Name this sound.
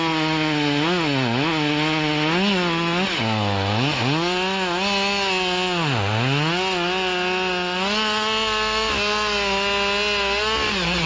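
chainsaw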